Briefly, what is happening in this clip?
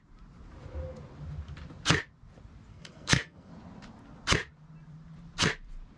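Ryobi cordless brad nailer firing nails into jarrah hardwood.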